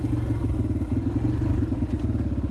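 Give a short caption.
Motorcycle engine running at low trail speed, a steady low note that swells and eases a little now and then with the throttle.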